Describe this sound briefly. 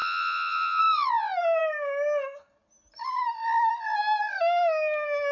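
Husky howling: two long howls.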